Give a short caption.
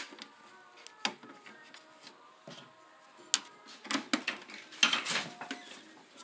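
A hand screwdriver driving small screws into the clear plastic drum of a Polyplanter Jr. 2.0 seeder. Irregular light clicks and taps of plastic and metal parts sound as they are handled.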